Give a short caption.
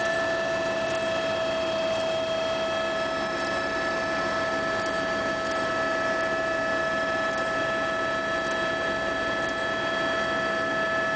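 Helicopter in flight heard from on board: a loud, steady engine and rotor drone with a strong steady whine and several fainter higher tones above it.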